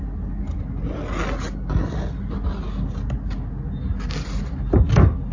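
Handling noise: rubbing and scraping as things are moved about, then two quick knocks close together about five seconds in.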